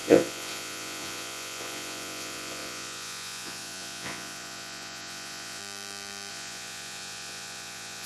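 Steady low electrical hum with a long row of even overtones from a running GU-50 vacuum-tube plasma flame generator, its RF flame lit. A short sharp knock about half a second in, and a fainter tick around four seconds.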